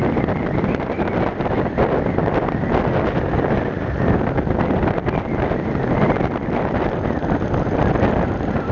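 Steady wind rush over the microphone of a motorcycle at cruising speed, with the running of the Yamaha Wild Star's V-twin engine underneath.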